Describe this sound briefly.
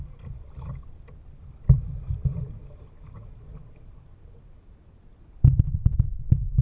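Water lapping and slapping against a kayak's hull as it is paddled across choppy water, heard through a camera mounted on the bow as a low rumble with knocks.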